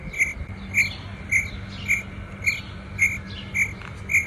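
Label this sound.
insect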